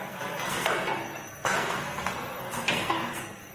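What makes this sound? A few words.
food extruder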